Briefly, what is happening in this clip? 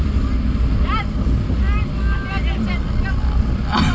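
Steady low rumble of wind and road noise while riding along at speed, with scattered shouts and calls from the riders.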